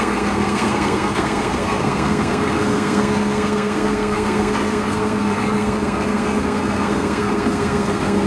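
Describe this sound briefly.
Steam traction engine running along the road, heard from its footplate: a loud, steady mechanical running noise with a humming tone.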